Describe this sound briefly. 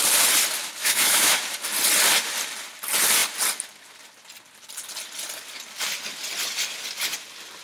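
Clear plastic garment bag crinkling and rustling as it is pulled off a dress on a hanger.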